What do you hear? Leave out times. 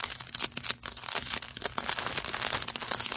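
Paper filter coated with thallium(I) azide burning.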